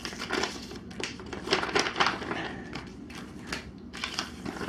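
Paper envelope being opened and handled: irregular crinkling and rustling of paper.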